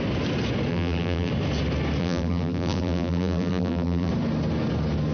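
Steady low drone of a river ferry's engine running, with a faint click or two over the top.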